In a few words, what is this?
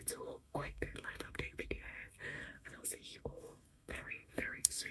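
whispering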